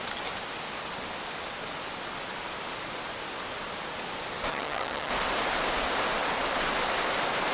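Steady rushing of a stream running over rocks beside the path. It jumps abruptly louder about four and a half seconds in.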